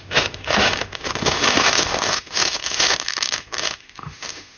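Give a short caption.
Plastic packaging crinkling and rustling as small bagged parts are handled in a cardboard box, with a few sharp clicks.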